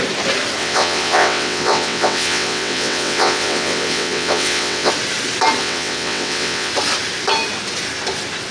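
Metal ladle stirring a starch-thickened sauce in a wok, clinking and scraping sharply against the pan about once a second over a steady sizzle.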